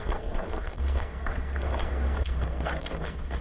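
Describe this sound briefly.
Close-miked chewing and biting of a mouthful of food, a dense run of sharp irregular mouth clicks and smacks.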